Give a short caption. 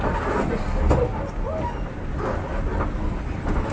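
Bus running over a wet, potholed road, heard from inside: a low engine and road rumble with the body rattling and knocking over the holes.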